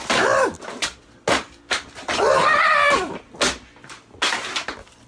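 Handling noise close to a phone's microphone as it is moved about: stretches of rustling broken by a few sharp knocks.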